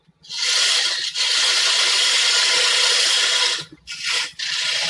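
Woodturning tool cutting into a wooden blank spinning on a lathe: one long cut of about three seconds, a brief break, then two short cuts near the end.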